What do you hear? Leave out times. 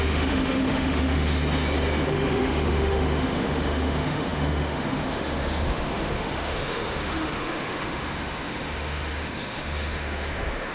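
NS DE2 diesel-electric two-car train running past at low speed, its diesel engine giving a steady low drone that eases slightly as the train moves away.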